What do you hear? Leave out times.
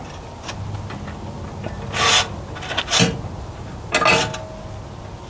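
Steel trailer safety cables and their hooks scraping and clinking against the tow hitch as they are attached, in a string of short separate handling noises.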